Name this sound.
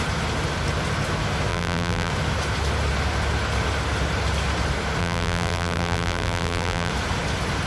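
background noise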